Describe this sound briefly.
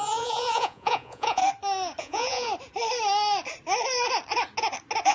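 A baby laughing in a quick run of high-pitched, rising-and-falling laughs.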